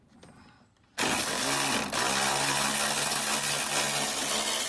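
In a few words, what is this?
power ratchet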